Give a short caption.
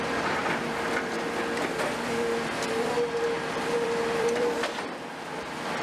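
Caterpillar 336F long-front demolition excavator, Cat C9.3 diesel, working its hydraulic crusher jaw into a concrete floor slab, with a steady whine that cuts out and returns.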